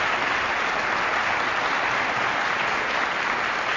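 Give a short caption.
Large audience applauding.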